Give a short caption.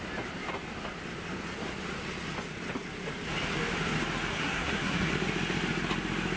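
Metre-gauge diesel passenger train running.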